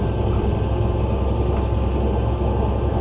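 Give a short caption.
Fendt 936 tractor engine running steadily under load inside the closed cab while it pulls a Bednar Terraland deep cultivator through the soil. It is a constant low drone with no change in speed.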